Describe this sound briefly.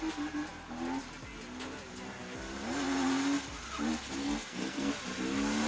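A drift car's engine revving and dropping back over and over, its pitch sweeping up and down several times.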